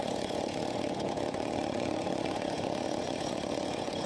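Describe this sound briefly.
A small engine-driven machine or power tool running steadily at an even pitch and level, without a break.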